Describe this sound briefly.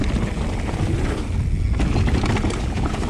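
Mountain bike riding fast down a dirt trail: tyres rumbling over packed dirt and dry leaves, the bike rattling and clattering over bumps, with wind buffeting the microphone.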